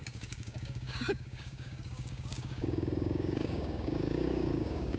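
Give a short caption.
Quad engines running, one revving up and down, with some clicks and rattles.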